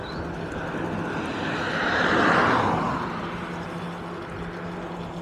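A vehicle passing on the road alongside: its noise swells to a peak about two and a half seconds in, dropping in pitch as it goes by, then fades. A steady low hum runs underneath.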